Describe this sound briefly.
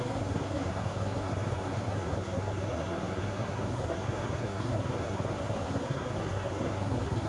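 Steady loud drone of running machinery in a ship's engine room, an even diesel-type hum with no letup.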